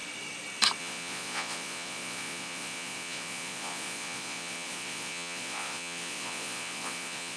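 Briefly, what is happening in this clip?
N scale model intermodal train running at low speed on track: a faint steady whine and hiss, with a few light clicks of wheels on rail.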